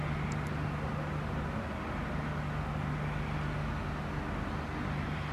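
Steady outdoor background noise: a constant low mechanical hum over a low rumble.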